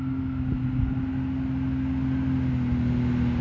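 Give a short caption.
Can-Am Maverick X3 Turbo RR side-by-side's turbocharged three-cylinder engine running and revving, its pitch rising and falling.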